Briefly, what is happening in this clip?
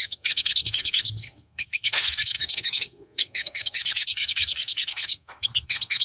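Male olive-backed sunbird (sogok ontong) singing.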